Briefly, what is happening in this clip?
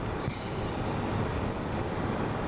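Steady road and engine noise inside the cab of a moving truck.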